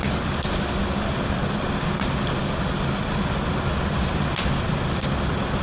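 Wood fire burning in a chiminea, giving five sharp pops from the burning logs over a steady low rumble.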